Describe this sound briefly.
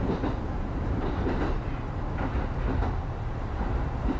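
Electric commuter train running along the track, heard from inside the cab.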